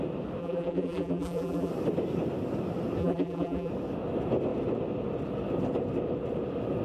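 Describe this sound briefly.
Running noise of a Tobu 100 series Spacia limited-express electric train at speed, heard from inside the car: a steady rumble of wheels on rail.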